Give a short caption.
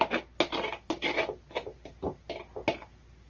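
A metal spoon scraping and tapping inside a plastic tub as the last of the pumpkin butter is scooped out into a measuring cup: a run of short, irregular scrapes and clicks.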